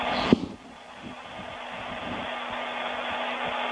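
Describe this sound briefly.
Steady hiss of the space station's cabin ventilation fans with a low hum, plus a few faint clicks.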